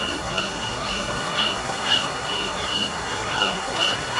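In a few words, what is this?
bird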